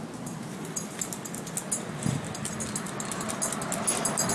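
A dog walking on a brick path: faint, quick, irregular light clicks and jingles that grow busier toward the end, with one soft thump a little after two seconds.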